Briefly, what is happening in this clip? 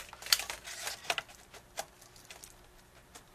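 Laptop keyboard being pressed and worked back into its seat in the chassis.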